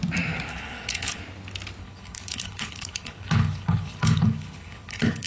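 Plastic parts and joints of a Takara Masterpiece MP-36 Megatron figure clicking and knocking as they are handled and forced, with a short scraping rub near the start. There are scattered small clicks throughout and a few louder knocks between about three and five seconds in.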